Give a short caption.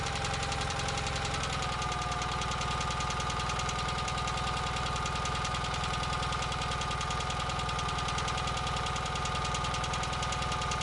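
Onan CCKA air-cooled twin-cylinder engine running steadily on a test run, with a slight valve tick.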